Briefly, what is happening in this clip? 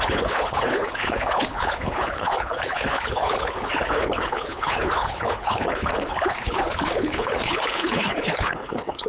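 Water splashing and sloshing around a camera on a swimming black Labrador retriever's back.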